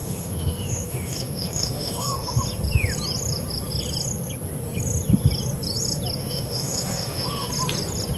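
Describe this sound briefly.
Forest insect chorus.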